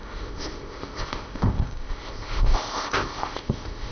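Trading cards being handled and flipped through: several light clicks and taps, with a short rustle of card stock about three seconds in.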